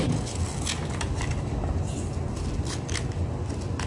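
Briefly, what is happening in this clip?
Scissors snipping through paper.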